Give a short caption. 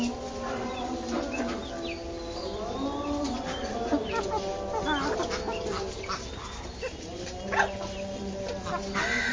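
Domestic chickens clucking softly over and over as a flock of hens and roosters forages.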